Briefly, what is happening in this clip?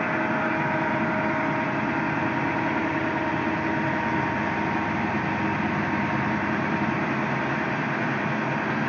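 Wells Wellcutt secondary stone saw running, its large diamond-segmented circular blade cutting down into a block of stone under a water spray: a steady grinding drone with a few faint held tones.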